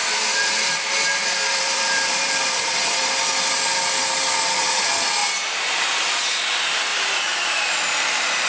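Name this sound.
mitre saw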